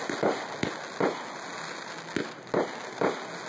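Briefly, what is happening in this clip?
Consumer fireworks going off.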